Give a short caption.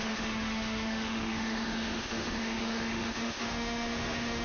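Vehicle engine running at a steady cruising speed, with road and wind noise.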